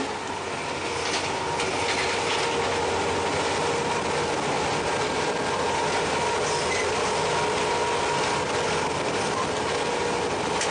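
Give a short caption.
Cab interior of an EMD GT46PAC (WDP4B) diesel-electric locomotive running at about 80 km/h.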